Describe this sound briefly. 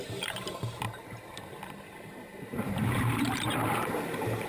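Scuba regulator exhaust bubbles heard underwater.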